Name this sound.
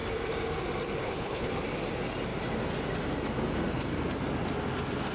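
diesel locomotive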